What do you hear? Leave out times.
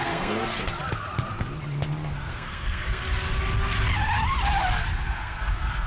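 Drift cars sliding through a corner.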